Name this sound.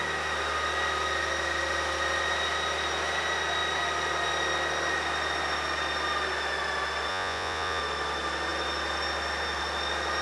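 motorcycle engine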